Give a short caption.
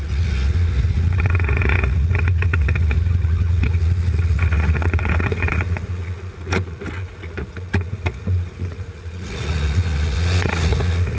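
Jeep Cherokee XJ heard from underneath the chassis, its engine and drivetrain pulling in several long surges with quieter spells between as it crawls a rough trail. Scattered knocks and clatter ride over the low rumble.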